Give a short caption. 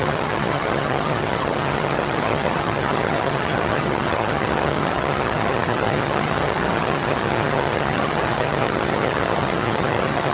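Steady rush of water falling at a small waterfall, an even, unbroken noise with no changes.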